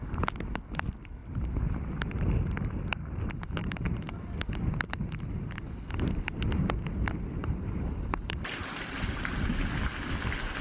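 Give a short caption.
Storm wind buffeting the microphone with a deep rumble, with rain and many sharp ticks of raindrops.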